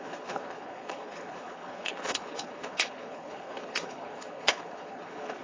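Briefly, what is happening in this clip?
Plastic clicks and taps of a Panasonic cordless handset's case being handled and fitted back together, about a dozen short sharp knocks at uneven intervals over a steady background hum.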